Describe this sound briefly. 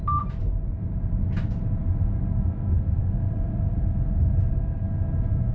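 ABe 4/12 'Saphir' electric railcar of the Wynental- und Suhrentalbahn running on track, heard from the driver's cab.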